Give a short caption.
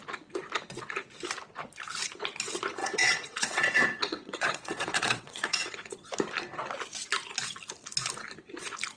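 Eating utensils clinking and scraping against a bowl and dishes in a dense run of quick, sharp knocks.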